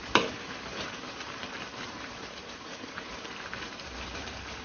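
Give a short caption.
Pot of tom yum soup simmering, a steady bubbling hiss.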